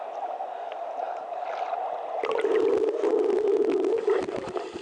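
Sea water heard through a camera at and under the surface: a muffled, hollow rush. About two seconds in, it drops lower and fills with crackling bubbles and splashes as the camera goes under.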